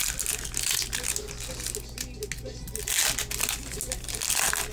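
Foil wrapper of a basketball card pack crinkling and tearing as it is ripped open by hand, in a few short bursts.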